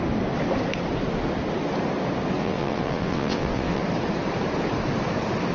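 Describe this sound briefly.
Mountain stream running steadily over rocks into a pool, an even rush of flowing water.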